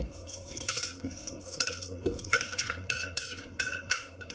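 Metal pressure-cooker pot knocking and clinking against a stone cooking pot as cooked spinach and lentils are tipped and scraped out into it. A sharp knock comes about a third of half a second in, followed by a run of short scrapes and clinks.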